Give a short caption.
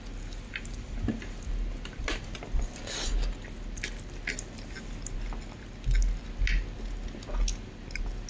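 A person chewing and biting pork curry with rice close to the microphone.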